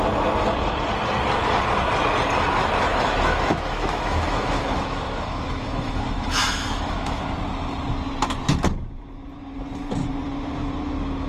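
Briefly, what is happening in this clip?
A 32-ton grab lorry's diesel engine running, with a steady whine that changes pitch a few times while the grab crane is worked over the sheeted load.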